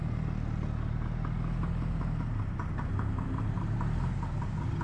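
Motor vehicle engine running steadily at low speed, with a light, regular ticking about three times a second.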